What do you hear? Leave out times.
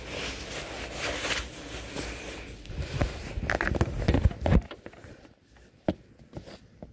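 Handling noise of a phone held against a nylon puffer jacket: rustling, scattered knocks and several sharp clicks.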